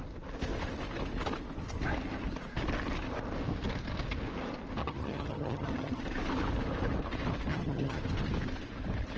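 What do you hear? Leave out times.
Chromag Rootdown hardtail mountain bike rolling fast down a rocky dirt trail: continuous tyre rumble on dirt and stones, with the rigid rear end, chain and frame clattering over roots and rocks, and wind buffeting the action-camera microphone.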